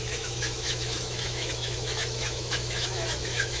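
Bacon and eggs frying in pans on an electric stove: a steady sizzle with many small scattered pops, over a constant low hum.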